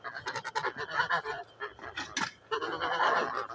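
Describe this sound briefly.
A flock of domestic grey geese honking, with many calls overlapping.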